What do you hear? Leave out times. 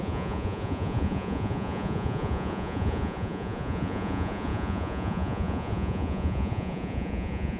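Steady low roar of Niagara Falls' falling water, with faint voices of people close by.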